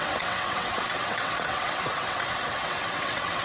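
Ground pork sizzling steadily as it fries in oil and its own rendered fat in a pan, with small crackles every fraction of a second.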